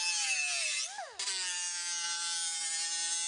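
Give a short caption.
Pneumatic die grinder whining at high speed as it sands and cuts the plastic grille shell.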